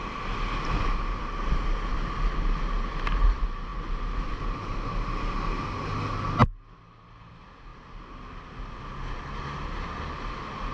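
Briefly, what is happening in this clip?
Whitewater rushing around a kayak running river rapids, picked up close on a camera worn by the paddler, with water noise on the microphone.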